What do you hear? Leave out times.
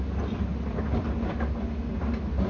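Hyundai 220LC excavator's diesel engine running steadily with a deep hum.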